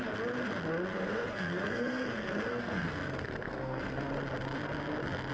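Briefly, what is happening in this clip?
Ford Sierra Cosworth's turbocharged Cosworth YB four-cylinder engine heard from inside the cabin under hard driving, its pitch climbing and falling again and again as it revs up through the gears and drops back at each shift and lift.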